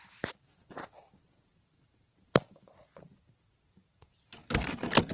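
Scattered clicks and rustling from a hand-held camera being handled and moved. There is one sharp click about two and a half seconds in and a burst of rustling and clicks near the end.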